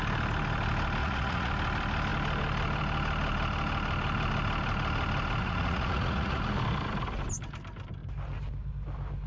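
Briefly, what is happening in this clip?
Pickup truck engine running steadily as the truck is loaded onto a flat-deck trailer.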